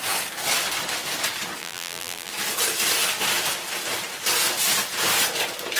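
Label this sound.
wrapping paper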